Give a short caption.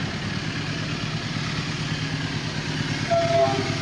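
Diesel locomotive hauling a train of tank cars, approaching: a steady deep engine rumble growing louder as it nears.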